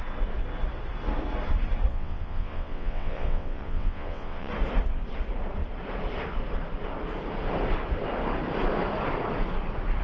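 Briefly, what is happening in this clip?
Jet airliner engine noise in two parts. First an Airbus A350 taxiing, its engines giving an uneven rumble.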